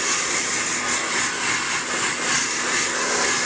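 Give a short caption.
Handheld hair dryer blowing steadily: a constant rush of air with a steady hum underneath.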